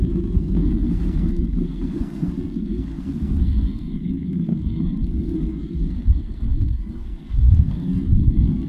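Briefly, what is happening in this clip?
Muffled underwater water noise.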